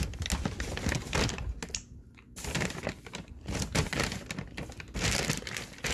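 Food packaging crinkling and rustling as it is handled close to the microphone, with irregular sharp clicks and knocks and a short lull about two seconds in.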